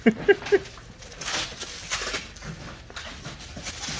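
White plastic shipping wrap being pulled and peeled off a trailer, crackling and rustling in several bursts. Near the start there are a few short pitched sounds.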